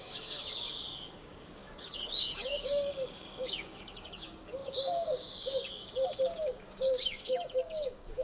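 Songbirds singing, with high chirps and quick trills. From about two and a half seconds in they are joined by a run of short, lower notes repeating a few times a second.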